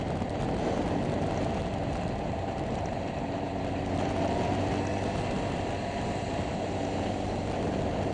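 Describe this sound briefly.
A motor scooter running at road speed, heard on board: a steady rush of wind and road noise with the engine running evenly underneath.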